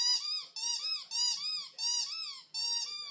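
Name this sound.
squeaky toy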